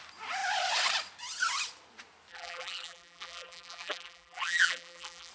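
Tent door zipper being pulled in several short strokes, each a quick sliding zip, with pauses between them.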